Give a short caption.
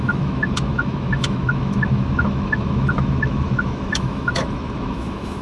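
Steady engine and road hum heard inside a car's cabin as it drives slowly.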